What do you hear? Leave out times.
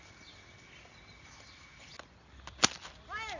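A cricket bat strikes a tennis ball with a single sharp crack.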